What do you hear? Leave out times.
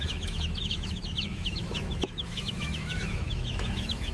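Four-day-old chicks peeping continuously, many short high peeps overlapping in quick succession, over a low steady rumble.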